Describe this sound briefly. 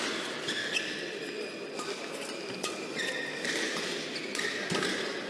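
Badminton rally: rackets striking the shuttlecock with sharp cracks, about five hits spread unevenly.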